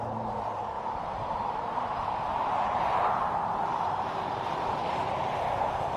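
Blue Freightliner Cascadia semi-truck driving past on a highway: a steady rush of tyre and road noise with a low diesel engine hum that fades out about half a second in, swelling slightly around the middle.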